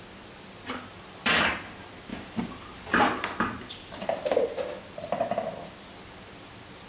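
Plastic fork-oil bottle and measuring syringe being handled while oil is measured out. There is one sharp knock about one and a half seconds in, then a run of clicks and short squeaky rubbing sounds in the middle.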